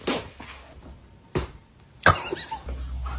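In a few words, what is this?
kitten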